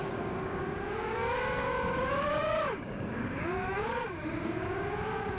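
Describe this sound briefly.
Brushless motors and propellers of a 250-size racing quadcopter on a 4S battery, whining steadily in flight, the pitch rising and falling with every throttle change.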